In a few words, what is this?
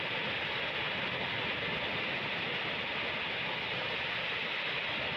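ocean waves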